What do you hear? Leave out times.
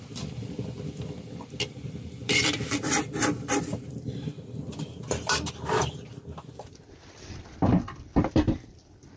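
A metal skimmer scraping and clinking against a black iron wok as fried khajor dough pieces are lifted out of the oil, over a steady low background.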